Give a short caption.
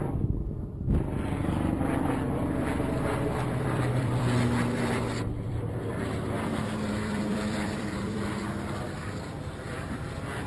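A motorboat's engine running under a rush of wind and water noise, its note shifting in pitch several times as the speed changes.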